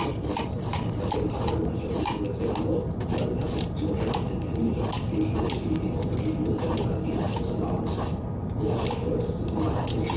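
A kitchen knife working through fresh vegetables by hand: irregular light clicks, about two or three a second, with scraping between them, over a steady low hum.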